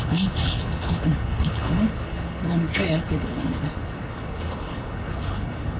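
Knife shaving the rind off a firm apple-melon (a Korean melon), with short crisp cutting strokes and a sharper one about three seconds in.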